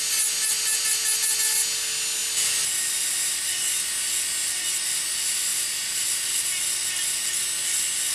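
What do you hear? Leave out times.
Rotary engraving handpiece with a very small diamond burr grinding wet glass.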